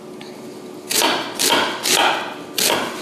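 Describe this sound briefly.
Chef's knife slicing a yellow onion on a wooden cutting board, each cut ending in a sharp knock on the board.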